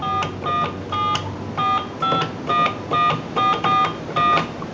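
Touch-tone (DTMF) keypad wired into an antique wooden wall crank telephone, dialing a number: about ten short dual-tone beeps, one per key press, keyed at an uneven pace of roughly two a second.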